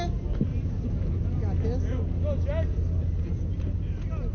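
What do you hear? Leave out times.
Voices calling out now and then across a baseball field, over a steady low rumble.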